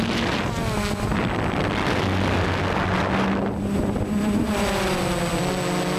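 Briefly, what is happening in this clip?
DJI Phantom quadcopter's motors and propellers running, with wind buffeting the GoPro's microphone.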